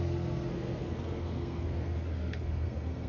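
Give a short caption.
Road traffic: a steady low hum of vehicle engines on the street beside the sidewalk.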